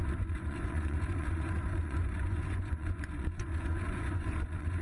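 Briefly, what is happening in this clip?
Steady low rumble of wind buffeting and road vibration picked up by a seat-post-mounted GoPro Hero 2 on a moving road bike.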